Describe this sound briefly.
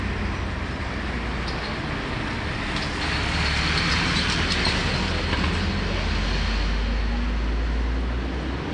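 Street traffic: a large motor vehicle running close by with a deep, steady rumble.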